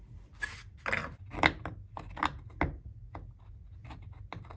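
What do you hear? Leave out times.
Small metal motorcycle part with a rubber insert being worked by hand on sandpaper and with a pick: scattered scrapes, clicks and taps.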